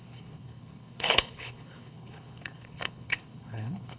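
Sterile packaging of a butterfly needle set being peeled open and handled: a short crinkling rip about a second in, then a few small plastic clicks and ticks.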